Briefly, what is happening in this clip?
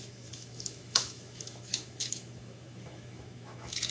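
Kitchen tongs lifting and shifting wet, dye-soaked superwash merino roving in a metal baking pan: faint wet squishing with a few sharp clicks of the tongs.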